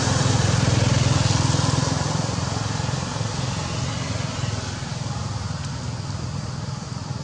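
Steady low rumble with a hiss over it, loudest in the first two seconds and fading slowly. It is outdoor background noise of the kind a passing vehicle makes as it moves away.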